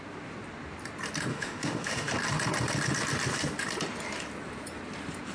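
Sewing machine stitching a short seam along a folded fabric edge, running in a fast even rattle from about a second in and stopping about four seconds in.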